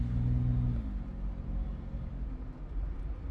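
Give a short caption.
Toyota 4Runner engine heard from inside the cabin, pulling under acceleration.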